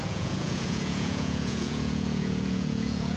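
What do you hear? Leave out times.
Busy road traffic with motor scooters running close by.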